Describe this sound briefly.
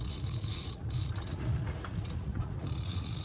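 Outboard boat engines running steadily at trolling speed, with wind and sea noise. Over it, the mechanism of a heavy trolling reel is heard as the line on a bent rod is wound in.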